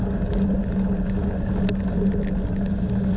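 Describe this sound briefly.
Bicycle riding over rough ground, probably gravel: a steady loud rolling and wind noise with a constant low drone and many small clicks and rattles.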